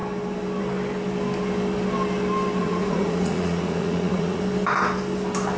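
A steady low electrical or appliance hum, with one brief sharp sound about five seconds in.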